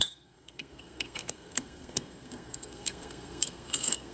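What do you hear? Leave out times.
Clicks and clinks of a chuck key loosening a steel three-jaw chuck and an aluminium workpiece being taken out.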